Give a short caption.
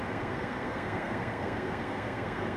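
Steady rush of river water below a dam.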